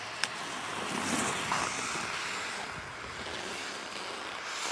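Rushing hiss of wind on the microphone, with ski edges scraping across hard-packed snow as a racer carves past the gates; the scraping swells about a second in and again near the end. A single sharp click about half a second in.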